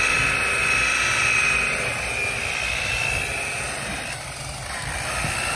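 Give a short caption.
Corded electric rotary polisher with a wool pad running against a plastic headlight lens, buffing out the wet-sanding marks.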